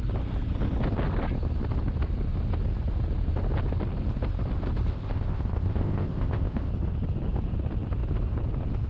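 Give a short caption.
BMW R 1250 GS motorcycle riding, its boxer-twin engine running under heavy wind buffeting on the microphone.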